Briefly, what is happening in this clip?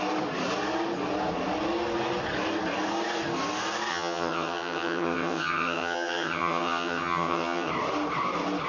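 Lowered pickup truck doing donuts with its tyres screeching.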